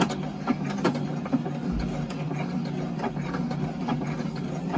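Domestic electric sewing machine with an embroidery foot, stitching freehand embroidery: a steady motor hum with light, irregular ticking.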